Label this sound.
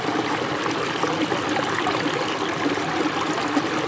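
waterfall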